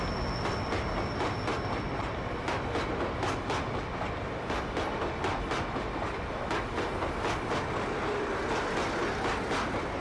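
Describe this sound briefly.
Loaded HYA bogie hopper wagons of a roadstone train rolling past close by, their wheels clattering in a steady, rhythmic clickety-clack over a loud rumble.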